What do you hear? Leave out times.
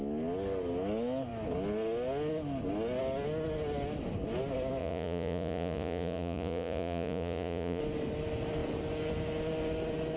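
2005 Yamaha YZ250 two-stroke dirt bike engine under way on a trail, its revs rising and falling again and again as the rider throttles on and off and shifts.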